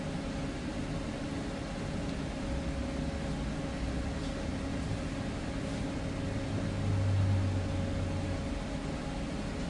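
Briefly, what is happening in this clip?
A steady low mechanical hum with a faint even tone in it, like a motor or fan running.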